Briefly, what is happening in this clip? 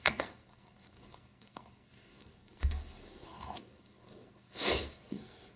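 Handling noise from an opened aluminium drink can and objects being moved on a wooden floor.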